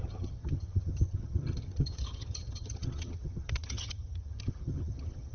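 Metal climbing gear (carabiners and quickdraws on a lead climber's harness) clinking and jangling, busiest from about two to four seconds in, over a low rumble of knocks and scuffs close to the microphone.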